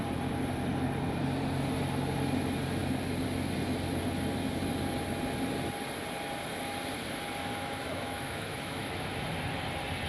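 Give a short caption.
Jet engines of a Boeing 737-800 running with a steady whine over a low rumble, heard across the airport.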